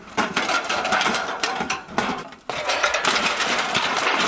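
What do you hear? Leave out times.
Siding and trim being pried off a house wall and dropped: a busy run of clanks, knocks and clatter.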